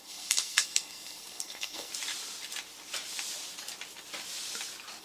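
Screwdriver driving a small 6-32 screw through a 3D-printed plastic frame into a TT gearmotor's housing: faint, scattered clicks and scrapes.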